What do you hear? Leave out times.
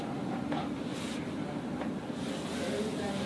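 Hands rubbing and pressing over a cotton T-shirt on a person's back during a chiropractic adjustment: a steady fabric-rubbing noise.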